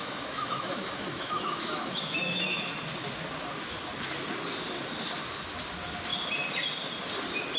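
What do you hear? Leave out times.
Wild birds calling in forest: scattered short chirps and whistled notes at varied pitches.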